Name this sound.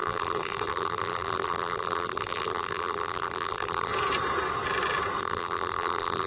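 ambient noise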